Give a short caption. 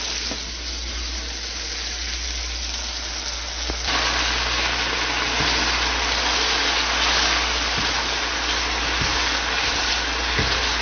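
Cherry tomatoes, onions, garlic and ginger frying in oil in a honeycomb-textured stainless-steel wok.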